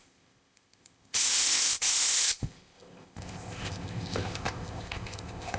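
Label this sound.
aerosol spray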